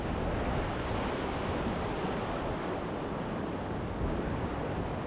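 Sea swell breaking and washing over a rocky shore: a steady rush of surf.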